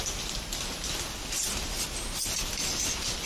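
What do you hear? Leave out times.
Knife shaving a thin bamboo stick.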